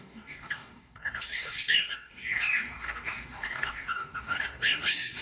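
Female cockatiel giving a run of short, high chirps and squawks, repeated many times after a quiet first second. This is the strange-sounding call of a hen asking the male to mate, which comes with her raising her tail; it is normal behaviour, not a sign of illness.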